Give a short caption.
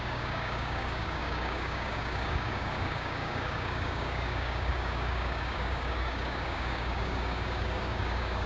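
MAN TGX 26.440's 440 hp Euro 6 straight-six diesel idling steadily with a low, even rumble.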